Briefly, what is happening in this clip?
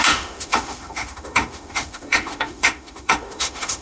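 Irregular metallic clicks, taps and scrapes as bolts are threaded by hand into a steel rear differential brace and the diff cover, the parts being worked to line up the holes.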